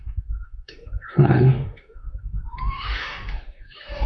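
A few faint computer mouse clicks, with a man's brief low murmur about one and a half seconds in and a breath around three seconds in.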